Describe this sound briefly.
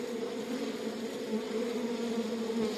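Honeybees in a hive: a dense, steady buzz of many bees, with a single bee buzzing louder and close by now and then.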